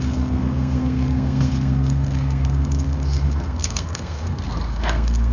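Fingers peeling the papery skins off garlic cloves: faint crackling with a few sharper ticks about three and a half and four and a half seconds in, over a steady low hum.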